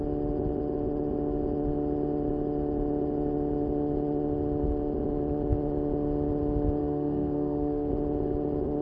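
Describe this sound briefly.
BMW S1000R's inline four-cylinder engine at a steady motorway cruise, holding one constant pitch under wind and road noise.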